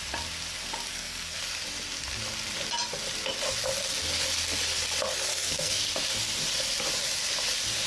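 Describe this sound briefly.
Chopped onions sizzling in hot oil and garlic in a frying pan, stirred and turned with a wooden spatula. Steady sizzle with scattered light taps and scrapes of the spatula against the pan.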